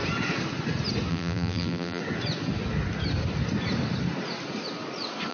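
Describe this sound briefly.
Small birds chirping over and over, short high calls that each drop in pitch, over a steady background hiss.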